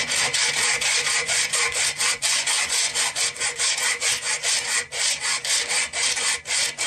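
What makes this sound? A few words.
hacksaw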